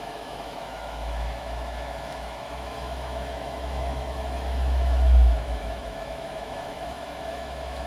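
Handheld hair dryer running steadily, blowing air onto a tin can to dry its coat of polyurethane lacquer. A low rumble swells and peaks about five and a half seconds in, then drops back.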